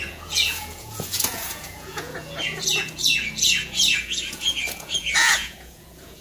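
Domestic chickens clucking in a run of short calls, the loudest a little over four and a half seconds in.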